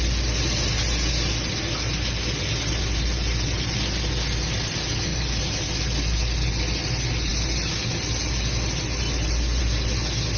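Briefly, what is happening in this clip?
Steady, unchanging rushing noise with no separate events in it.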